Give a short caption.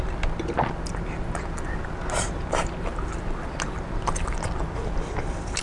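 Close-miked eating: chewing and slurping thick strips of food in chili oil, with many short clicks of chopsticks and mouth sounds.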